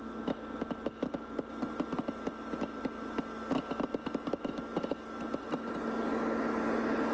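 Electric popcorn popper running with a steady motor whine and hum while corn kernels pop in quick irregular cracks. Near the end the motor winds down in a falling whine as the batch finishes.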